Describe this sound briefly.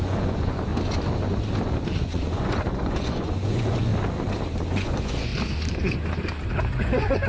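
Off-road buggy engine running steadily under load as it drives over a rough track, with wind on the microphone and repeated knocks and rattles from the jolting vehicle.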